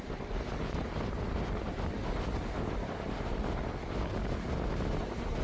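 Strong wind buffeting the microphone in gusts, over the wash of choppy water and breaking waves.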